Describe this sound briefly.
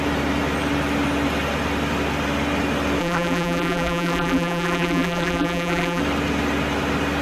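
Engines of a trailer-mounted concrete pump and a concrete mixer truck running steadily, a constant drone with a steady hum.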